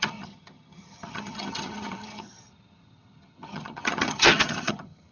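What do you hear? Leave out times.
Videotape recorder mechanism clicking and whirring in four short bursts as the tape is stopped, with a low motor hum under the first two.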